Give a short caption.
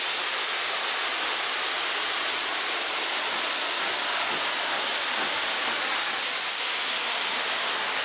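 Lancashire and Yorkshire Railway 0-6-0 saddle tank steam locomotive hissing steam as it draws a train of coaches past. A loud, even, high hiss with no distinct exhaust beats.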